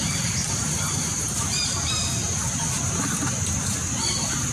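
Short high-pitched squeaks from a baby macaque, a few brief calls spaced about two seconds apart, over a steady high-pitched background drone.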